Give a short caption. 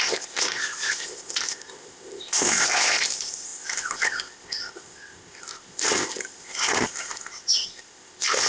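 Water sloshing and splashing in irregular bursts as a person standing in the water beside a wooden boat pulls and handles a wet fishing net. The bursts thin out into shorter splashes with quiet gaps in the later part.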